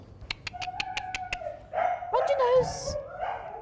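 A Siberian husky vocalising: a rising whine at the start, a held whine, then wavering, howl-like calls in the second half. A rapid run of about a dozen clicks comes in the first second and a half.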